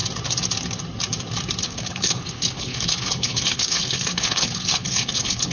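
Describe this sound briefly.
Tomato paste frying in hot oil in a nonstick pan, with a wooden spoon stirring and scraping.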